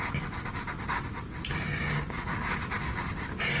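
Pastel pencil scratching on paper in quick, short shading strokes, a soft rhythmic rasp.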